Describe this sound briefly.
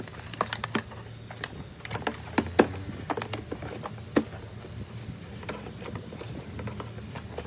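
Scattered hard plastic knocks and clicks as a ride-on toy car's moulded plastic seat, with its harness straps and buckles, is handled and fitted into the car body.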